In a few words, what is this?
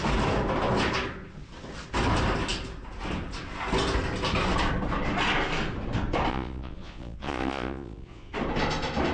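enclosure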